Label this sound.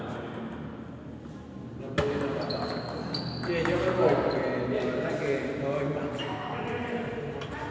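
table tennis ball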